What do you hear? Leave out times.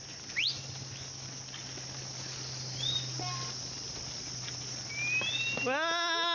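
A flock of sheep on the move: a quiet stretch with a few short high chirps.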